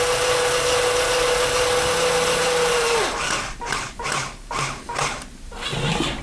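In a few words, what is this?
electric motor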